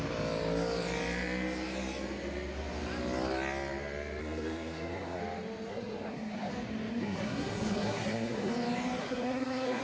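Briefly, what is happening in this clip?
Racing motorcycles from a classic class passing one after another, their engines revving hard as they accelerate out of a bend. The pitch climbs and drops back at each gear change, and it falls away as each bike goes by.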